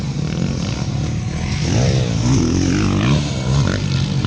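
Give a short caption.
Motocross dirt bike engines revving hard as the bikes race past on a dirt track and take jumps. The pitch rises and falls.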